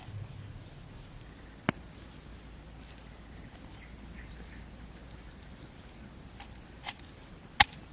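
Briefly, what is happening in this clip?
Stone pestle pounding red chillies and garlic in a stone mortar.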